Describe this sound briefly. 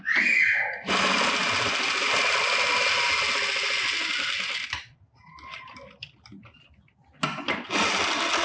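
Industrial lockstitch sewing machine running at speed, stitching a seam in two runs.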